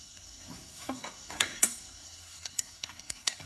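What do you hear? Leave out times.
Scattered light metallic clicks and knocks of a T-handle Allen key and fuel-rail hardware being worked loose on an engine's intake manifold.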